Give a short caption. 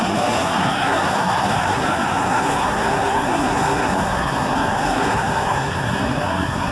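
Semi-truck's diesel engine running steadily as the tractor-trailer maneuvers at low speed to back into a loading dock.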